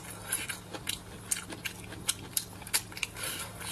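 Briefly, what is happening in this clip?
Chopsticks clicking and scraping against a bowl, with close-miked chewing, as braised pork trotter, bamboo shoots and rice are eaten. The clicks come many times, irregularly, throughout.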